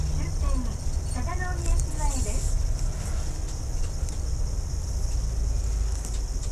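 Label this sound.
bus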